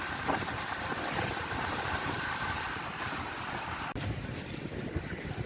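Vehicle engine running with wind noise on the microphone while travelling along a road. A little under four seconds in, the sound cuts abruptly to quieter street ambience, still with wind on the microphone.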